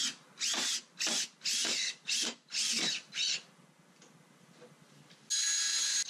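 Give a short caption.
Cordless drill/driver running in bursts.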